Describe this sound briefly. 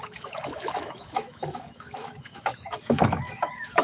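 Wet fishing net hauled by hand over the side of a wooden outrigger boat: irregular clicks, knocks and rustling as the net drags and bumps against the hull.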